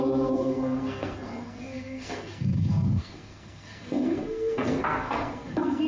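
Girls singing a prayer in unison, its last held note fading out within the first second or so; a short low thump about three seconds in, then brief indistinct voices.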